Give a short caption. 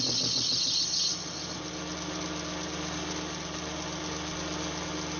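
Mini lathe running steadily at 920 rpm with a constant high whine, while a 2 mm grooving tool cuts grooves into a spinning brass rod.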